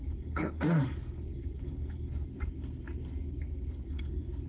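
A short voiced sound about half a second in, then a steady low hum with faint scattered small clicks and smacks of someone chewing and picking at fried food with the fingers.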